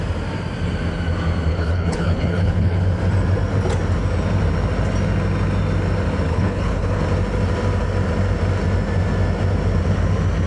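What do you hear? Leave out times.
Diesel-electric freight locomotive pulling a train past at slow speed: a deep, steady engine rumble with a high, wavering squeal of wheels in the yard trackwork.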